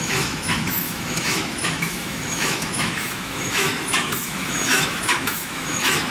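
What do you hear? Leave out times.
Paper cup forming machine running: a continuous mechanical clatter of rapid, repeated sharp clacks from its rotary turret and cup-forming stations.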